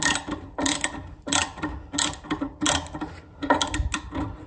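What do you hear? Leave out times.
Hand screwdriver driving screws to fasten a metal drawer pull onto a wooden drawer front.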